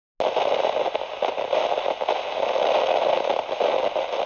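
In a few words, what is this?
static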